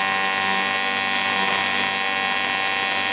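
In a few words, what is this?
TIG welder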